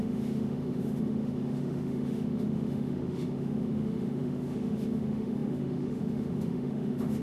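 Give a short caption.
Steady low hum of a kitchen appliance motor, with faint scattered ticks throughout.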